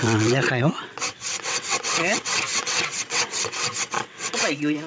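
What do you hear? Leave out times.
A small hand saw cutting through a wooden branch.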